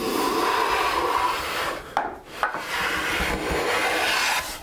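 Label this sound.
hand plane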